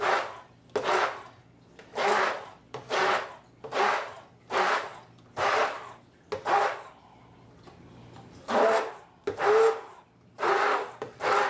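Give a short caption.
Handheld immersion blender pureeing chunky tomato salsa in a bowl.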